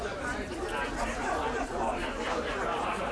Soundscapes > Urban
A recording at a outdoor cafe.